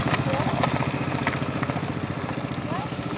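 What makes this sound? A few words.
quad bike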